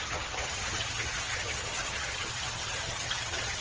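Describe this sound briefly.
Steady splashing hiss of running water from a small waterfall pouring into a pool.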